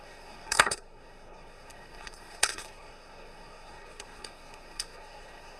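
Small metal clinks and clatter from jewelry pliers and metal bracelet findings being handled and set down: a sharp clatter about a second in, another near the three-second mark, then a few light ticks.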